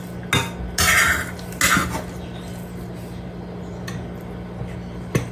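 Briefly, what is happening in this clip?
A metal spatula and wooden chopsticks knock and scrape against a wok and a stainless steel pot as a vegetable and pork stir-fry is tossed and scooped across.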